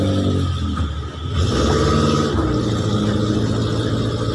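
Off-road 4x4's engine revving as the vehicle pulls away. It drops off briefly about one and a half seconds in, then picks up again and keeps running under load.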